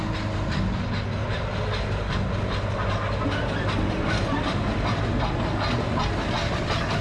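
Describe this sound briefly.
Nilgiri Mountain Railway X-class steam locomotive running past at close range with a train of hopper wagons, with steam hiss and rapid clicking of the wheels on the track. It grows a little louder as the engine and wagons come by.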